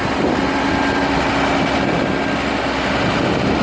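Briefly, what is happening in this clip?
Diesel engine of a New Holland TV6070 tractor running while its hydraulic boom mower arm is worked.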